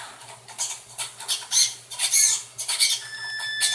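Irregular small clicks and squeaks from the Traxxas Slash RC truck's steering servo, which is twitching under phone-tilt control. About three seconds in, a steady high whine from the truck's electric drive motor starts while the truck is still standing.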